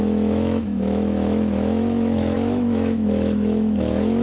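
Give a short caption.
Polaris Scrambler sport ATV's parallel-twin engine under hard throttle, revs rising and falling continually with throttle and gear changes, while the machine clatters and knocks over bumps and roots.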